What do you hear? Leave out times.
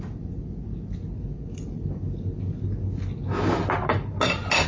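Knife and fork clinking and scraping on a plate a few times.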